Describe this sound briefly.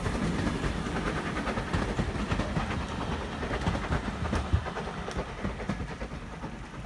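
Steam tank locomotive, the 1899 Taff Vale Railway O2, hauling coaches toward and past the listener.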